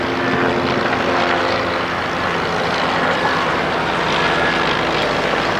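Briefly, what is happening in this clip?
Propeller drone of Tiger Moth biplanes' piston engines flying past, a steady pitched hum over the rumble of steam locomotives working hard under load.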